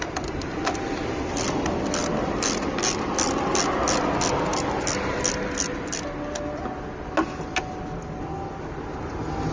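Ratchet tool clicking at about three clicks a second while a worm-drive hose clamp is loosened, followed by two sharper single clicks.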